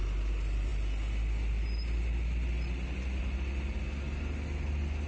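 Heavy cargo truck's diesel engine running loudly as the truck drives slowly past close by, a steady deep rumble.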